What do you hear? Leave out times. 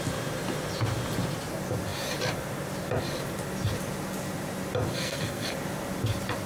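Kitchen knife slicing raw chicken thigh on a wooden cutting board: scraping strokes as the blade draws through skin and meat, with irregular knocks of the blade against the board.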